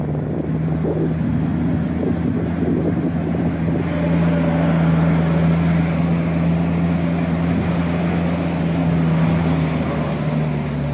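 Engine of an open-sided passenger shuttle running steadily while under way, heard from aboard: a steady low hum with road and wind noise. It eases off a little near the end.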